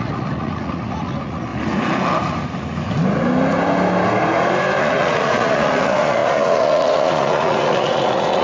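Buick Grand National and Pontiac Trans Am WS6 drag cars at the line with engines running, then launching about two and a half seconds in. The engine pitch rises as they accelerate away, and the sound stays loud as they run down the track.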